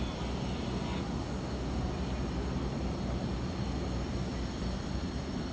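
A train running on the rails: a steady rumble with a faint high whine over it.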